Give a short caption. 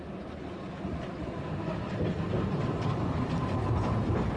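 Manyōsen streetcar running on its rails and pulling in toward the platform.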